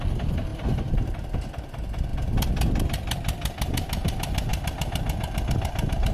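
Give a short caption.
Eicher 241 tractor's single-cylinder diesel engine running under heavy load, hauling a loaded trailer up a sandy slope, each firing stroke heard as a distinct beat.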